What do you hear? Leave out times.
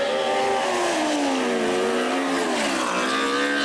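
Open-wheel dirt-track race car engines revving hard around the oval. The pitch drops as they back off into the turns and climbs again down the straights, over and over.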